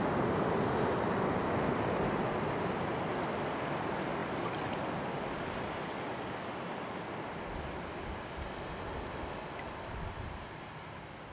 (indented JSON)
{
  "title": "Point Reyes, Drakes beach, Bay Area, California",
  "date": "2010-04-13 05:33:00",
  "description": "creek rushing through a beach and running straight into waves of Pacific",
  "latitude": "38.02",
  "longitude": "-122.97",
  "altitude": "35",
  "timezone": "US/Pacific"
}